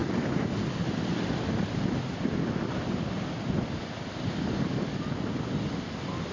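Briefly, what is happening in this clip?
Wind buffeting the microphone, in uneven gusts, over the wash of lake waves breaking on the shore.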